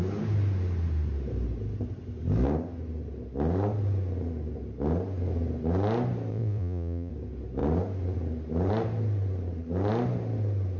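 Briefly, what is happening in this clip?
Mercedes-Benz 230E's 2.3-litre four-cylinder engine heard through an aftermarket stainless catback exhaust with a remote cutout valve. First the car accelerates away.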